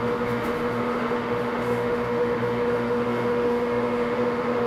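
Grizzly G4003 gearhead lathe running with a steady hum and whine during a thread-cutting pass, with a few faint ticks.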